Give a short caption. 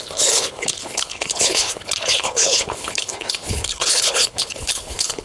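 Close-miked chewing and biting of steamed momos (dumplings), a dense, continuous run of short mouth clicks and smacks.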